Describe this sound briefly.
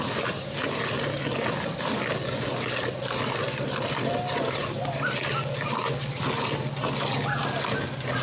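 Hand-milking of a cow into a steel bucket.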